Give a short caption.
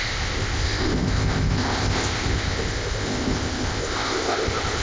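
Small waves lapping and washing up over sand and pebbles, swelling now and then as a wave runs in, with wind rumbling on the microphone.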